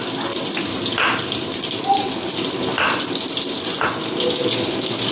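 Kitchen knife chopping an onion on a wooden cutting board: four sharp knocks of the blade against the board, a second or two apart, over a steady hiss.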